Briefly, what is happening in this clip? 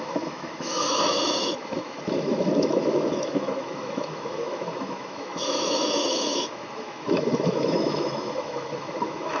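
Scuba diver breathing through a regulator.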